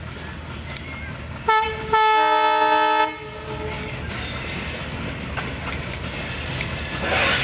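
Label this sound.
train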